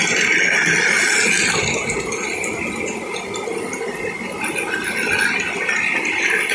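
Battery-powered toy train engine running around a plastic track: the steady whir of its small motor with the rattle of its plastic wheels on the rails, louder as it comes round close, fading in the middle as it runs along the far side, and growing again near the end.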